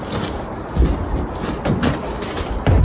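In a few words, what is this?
knocks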